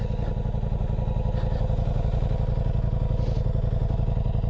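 Ducati Diavel V4's 1158 cc V4 engine idling steadily through its four-outlet exhaust, an even, unchanging beat.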